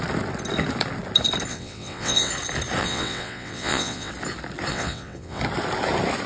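Dry dog kibble poured from a bag into a ceramic dog bowl, the pellets clattering and clinking against the bowl in a dense rattle, with a few short breaks in the pour.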